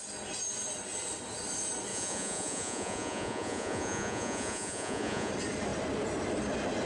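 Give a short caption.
Autorack freight cars rolling past at speed: a steady rumble and clatter of steel wheels on the rails, with brief high wheel squeals here and there.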